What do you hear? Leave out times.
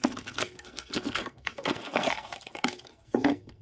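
Plastic packaging crinkling and a cardboard box rustling as a charger and its cables are unpacked by hand, with scattered light clicks and clinks of plug connectors on the bench.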